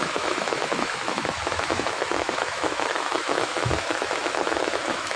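Heavy rain pouring down, a steady hiss with a dense patter of drops striking surfaces.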